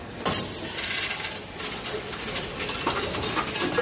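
Coinstar coin-counting machine taking in coins: a sharp clack about half a second in as the coins go in, then a steady mechanical whirr with small clinks of coins running through the sorter.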